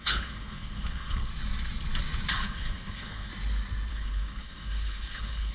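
Chairlift ride: a steady low rumble of wind on the microphone, broken by two short sharp noises about two seconds apart as the chair's grip runs over the sheave rollers of a lift tower.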